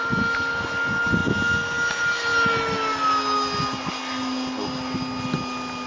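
Electric motor and propeller of a battery-powered RC model plane whining steadily in flight overhead. The pitch drops a little about halfway through.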